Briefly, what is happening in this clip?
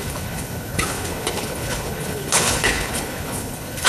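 Badminton rally.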